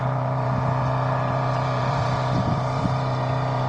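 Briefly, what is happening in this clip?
Steady engine drone, holding one unchanging pitch throughout.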